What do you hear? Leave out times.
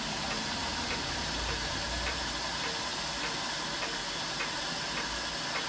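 Steam hissing from the jets of a scratch-built horizontal Hero engine (aeolipile), growing steadily louder as the copper rotor drum begins to spin.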